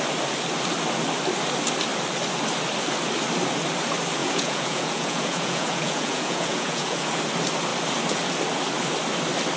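Steady rushing of a creek's flowing water, with a few faint ticks scattered through it.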